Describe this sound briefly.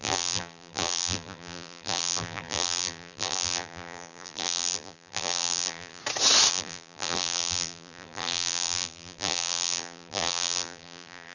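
Snow being cleared from a wooden deck with a long-handled tool.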